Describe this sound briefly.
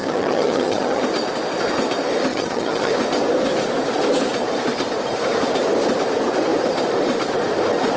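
A Bangladesh Railway intercity passenger train passes close by on the adjacent track. Its coaches' wheels clatter steadily over the rail joints in a continuous clickety-clack.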